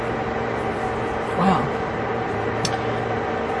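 Steady mechanical hum of a running fan or appliance, holding a few even tones, with one faint click near the end.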